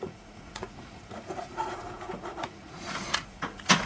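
Light clicks, taps and rustling from a circuit board and a small USB soldering iron being handled on a wooden bench, with a denser rustle and a sharp click near the end.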